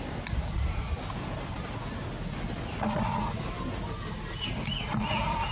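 Steady high-pitched insect drone, with a few sharp clicks or taps, the loudest about five seconds in, and a few short faint chirps.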